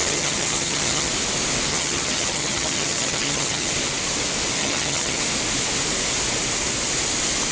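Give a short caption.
Shallow river water rushing steadily over riffles around a kayak's bow.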